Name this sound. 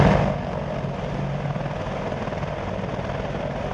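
helicopter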